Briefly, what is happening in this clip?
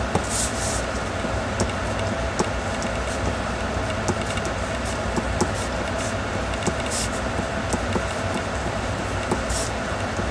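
Pencil graphite scratching on paper: short hatching strokes from a 0.5 mm mechanical pencil.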